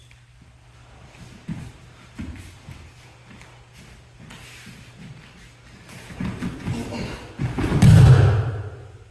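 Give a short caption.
Bodies landing hard on padded foam dojo mats as a kani basami scissor throw is done again and again.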